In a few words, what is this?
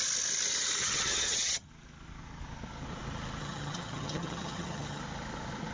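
stucco gun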